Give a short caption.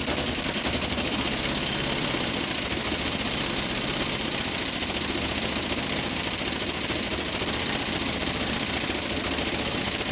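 Diesel generator engine running at a steady speed, with a fast, even clatter.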